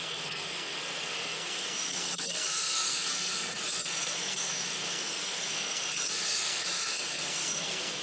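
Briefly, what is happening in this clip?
A few knocks and clatters of wood and tools being handled.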